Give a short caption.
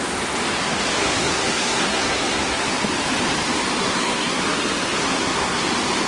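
Potem Falls, a waterfall: a steady, loud, even rush of falling water.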